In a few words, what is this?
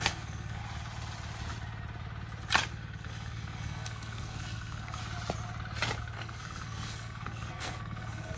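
shovel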